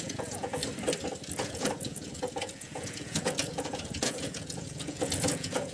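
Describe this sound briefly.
Bullock cart rattling and clattering as a pair of yoked bullocks pull it along a road, with dense, continuous clicking and knocking from the cart.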